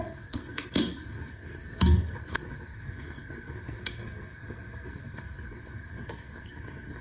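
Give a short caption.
Sharp knocks and clacks of plastic food containers and a metal spoon being handled over a plastic mixing bowl while a salad is put together.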